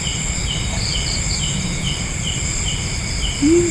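Night insects: crickets chirping in an even rhythm of about two or three chirps a second, over a continuous high-pitched insect buzz.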